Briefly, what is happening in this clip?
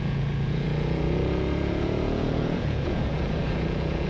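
Motorcycle engine running as the bike pulls away and rides along.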